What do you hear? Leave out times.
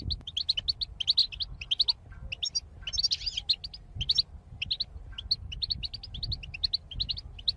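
European goldfinch singing.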